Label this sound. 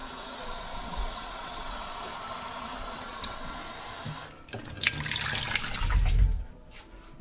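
water tap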